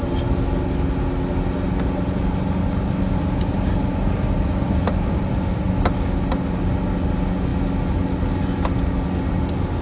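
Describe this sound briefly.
Car driving on a snow-covered road, heard from inside the cabin: a steady engine drone with rumbling tyre noise.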